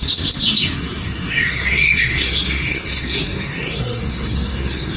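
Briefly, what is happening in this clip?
Small birds singing.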